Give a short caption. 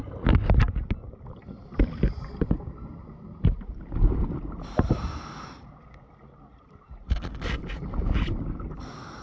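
Scuba diver breathing through a regulator underwater.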